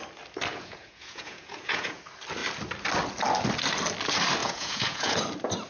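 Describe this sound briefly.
A physical scuffle between two people: irregular knocks, thumps and rustling as one person is grabbed and shoved against a wall.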